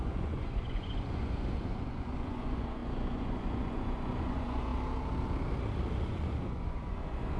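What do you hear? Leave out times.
Yamaha Super Ténéré 1200's parallel-twin engine running at steady cruising revs, heard from the rider's helmet under heavy wind rumble.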